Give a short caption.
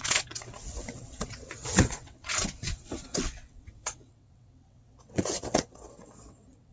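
Cardboard Funko Pop boxes with plastic windows and their cardboard shipping carton being handled, giving irregular bursts of rustling and scraping with short pauses between.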